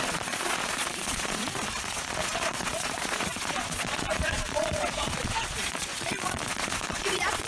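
Steady rain, with many sharp drop hits on an umbrella overhead over an even hiss.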